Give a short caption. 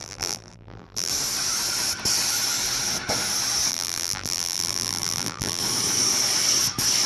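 Airless paint spray gun hissing as paint is sprayed onto house siding.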